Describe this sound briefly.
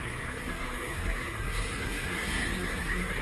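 Riding noise from a Suzuki Burgman 400 maxi-scooter at town speed: a steady low wind rumble on the microphone over the single-cylinder engine and tyre noise.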